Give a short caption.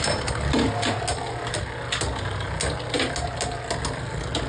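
Two Beyblade Burst spinning tops whirring in a plastic stadium, with sharp plastic clacks as they hit each other.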